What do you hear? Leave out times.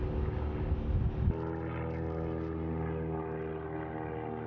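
A steady engine drone.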